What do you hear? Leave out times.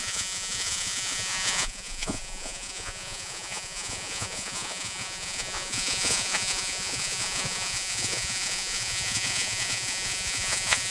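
Cubed bacon sizzling as it fries in a cast iron Dutch oven over a wood fire: a steady hiss that drops and comes back abruptly a few times, with a few sharp crackles.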